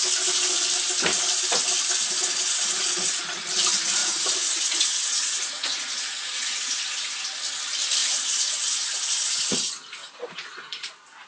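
Kitchen faucet running water into the sink with a steady splashing rush, shut off about nine and a half seconds in. A couple of light knocks follow.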